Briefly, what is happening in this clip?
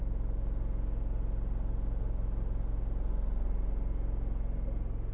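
LG FHT1208SWL 8 kg inverter direct-drive front-load washing machine on its spin cycle: a steady low hum of the drum spinning at speed, with a fine pulsing.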